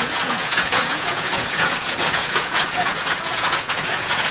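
Hailstones pelting down hard: a dense, steady clatter of many small impacts.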